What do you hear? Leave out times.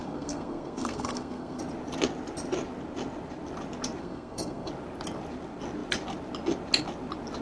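A person chewing and biting crispy fried chicken, the breaded coating crunching in short, irregular crackles over a steady low background noise.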